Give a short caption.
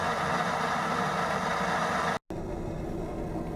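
Portable gas camp stove burning under a lidded pot, a steady hiss that is far from quiet.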